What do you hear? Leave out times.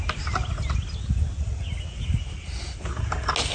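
A low steady rumble.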